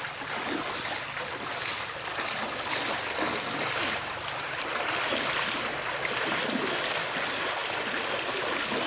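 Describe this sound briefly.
Shallow stream running over rocks, with splashing from wading through the water.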